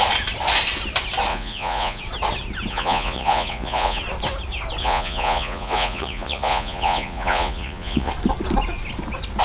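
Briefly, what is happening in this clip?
A flock of domestic chickens clucking continuously.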